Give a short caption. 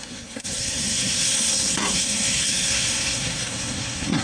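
Bread slices laid on the hot top of a wood-burning stove.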